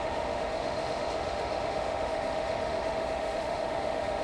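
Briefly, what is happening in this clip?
Class 67 diesel-electric locomotive running as it creeps along the platform, its engine giving a steady loud whine over a low rumble.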